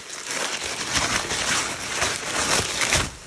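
Pink tissue paper crinkling and rustling as hands tear it open at its sticker seal and fold it back, in uneven rustles throughout.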